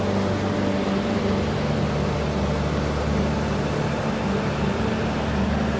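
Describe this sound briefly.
Creek swollen with spring rain rushing over rocks: a steady whitewater noise.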